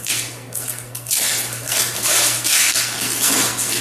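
Foil wrapper of a 1999-00 Pacific Dynagon Ice hockey card pack crinkling and tearing as it is opened, in a series of rustling bursts that are loudest in the middle, over a faint steady low hum.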